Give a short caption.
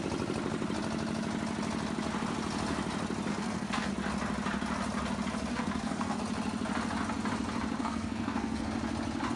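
The concrete mixer's diesel engine running steadily at a constant speed, with a rapid knocking beat.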